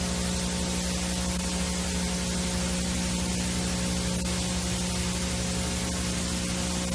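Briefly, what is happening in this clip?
Steady VHS tape playback hiss over a low, constant electrical hum with its overtones.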